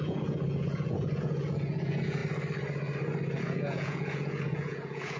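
Small fishing boat's outboard motor running at a steady speed while the boat trolls, a little quieter near the end.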